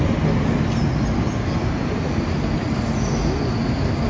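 Steady hum of city traffic, an even rumble with no single vehicle standing out.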